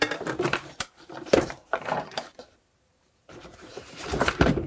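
Handling noise on a workbench as a small screwdriver is fetched: rustling and light knocks, a brief dead gap, then a louder rustling clatter that swells near the end.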